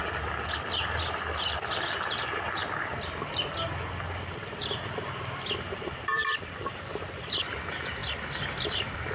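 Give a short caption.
Metal spoon and pot lids clinking against metal cooking pots in a few sharp knocks.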